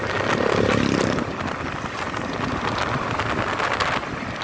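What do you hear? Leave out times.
Motorcycle riding on a paved road: engine and tyre noise under wind buffeting the microphone.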